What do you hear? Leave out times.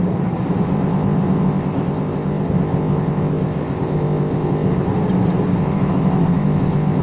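Airliner cabin noise during the night descent: the engines and the rush of air past the fuselage make a loud, steady drone with a low hum running through it.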